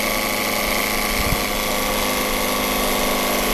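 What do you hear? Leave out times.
Homemade pulse-driven magnet motor/generator running with a steady hum of many tones. It is gradually slowing down, braked by the back-EMF of its generator coils while they light an incandescent bulb.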